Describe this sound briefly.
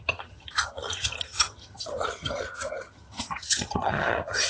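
Close-miked chewing and wet mouth sounds of a person eating spoonfuls of cooked rice, with irregular small clicks and smacks.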